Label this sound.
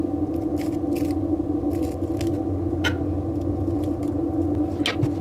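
sprinkling crumbs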